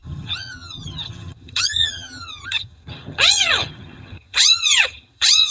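Kitten meowing five times. The first two mews are high and slide down in pitch; the three shorter meows after them rise and fall.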